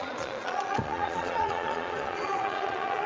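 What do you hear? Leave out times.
Unintelligible voices calling and shouting throughout, echoing in a large hall, over a Greco-Roman wrestling bout on the mat, with a few dull thuds of bodies hitting the mat and a couple of brief high squeals.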